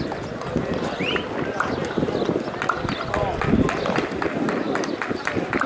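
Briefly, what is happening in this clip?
Several men's voices calling out and talking across an open football pitch, overlapping and unintelligible at a distance.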